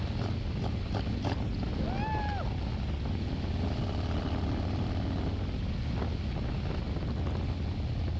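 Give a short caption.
A 2017 Harley-Davidson Low Rider S's V-twin engine running steadily while the bike is ridden down the road.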